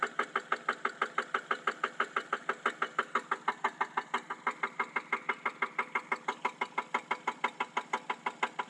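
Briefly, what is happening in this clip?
Single-cylinder horizontal diesel engine running steadily at working speed while it belt-drives an irrigation water pump, with a regular knocking beat.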